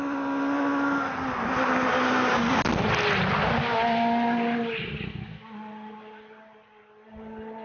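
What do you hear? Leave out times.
Ford Fiesta S2000 rally car's 2.0-litre four-cylinder engine at full throttle, approaching with its note climbing and dropping through gear changes.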